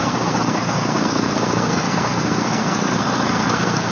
Sports airplane starting and landing
Kirchheim, Germany, 19 March 2014